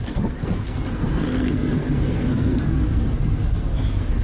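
Engine idling: a low steady rumble, with a few light clicks and taps in the first two seconds.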